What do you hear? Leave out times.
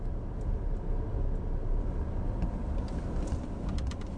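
Rolls-Royce Cullinan rolling over a rough dirt track, heard from inside the cabin as a loud, steady low rumble of tyres and suspension.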